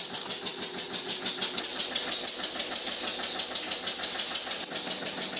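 Stationary diesel engine running a flour mill (atta chakki), with a fast, even beat of several strokes a second.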